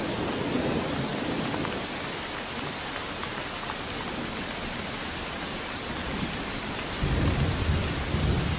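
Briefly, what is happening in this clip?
Steady rain falling.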